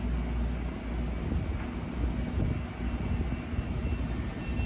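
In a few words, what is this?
train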